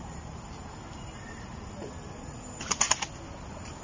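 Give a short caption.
Black chickens roosting in a tree, giving soft, scattered clucks, with a few brief flutters of wings or branches.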